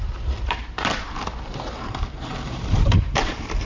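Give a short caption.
Skateboard rolling on asphalt, its wheels rumbling louder and quieter as it passes, with several sharp clacks of the board.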